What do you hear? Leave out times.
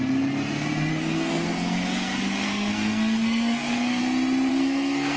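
BMW E34 540i's 4.0-litre V8 under load on a chassis dyno, heard through an exhaust with no catalytic converters or resonators, a 2.25-inch X-pipe and a Supersprint muffler.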